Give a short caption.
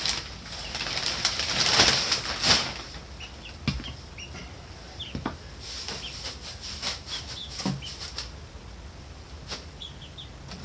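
Pine wood shavings pouring out of a plastic bag into a cardboard box and being spread by hand.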